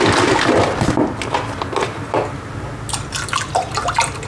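Soy milk poured from a carton into a stainless steel saucepan of oats and hot water, dripping and splashing, with a few sharp clicks and taps scattered through.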